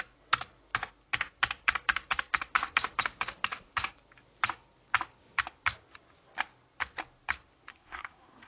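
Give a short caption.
Keys of an Amiga A600 membrane keyboard being pressed one after another in quick, irregular clicks, during a key-by-key test of a keyboard whose membrane has just been cleaned because some keys were not registering.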